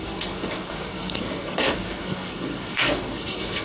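Two sharp clicks about a second apart from a shot on a keglebillard table, cue and balls striking; the second click is the louder.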